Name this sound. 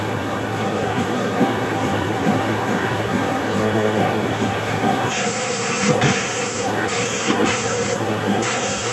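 spray gun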